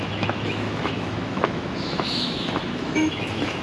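Soft, irregular footsteps on an outdoor trail, over a steady low background.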